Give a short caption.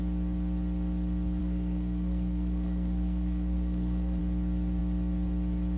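Steady electrical mains hum with a faint hiss, the only sound on a soundtrack that carries no recorded audio.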